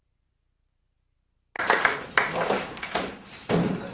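Dead silence, then about halfway through the sound cuts in abruptly with room noise in a classroom: a series of sharp knocks, clatter and rustling of people moving and handling things.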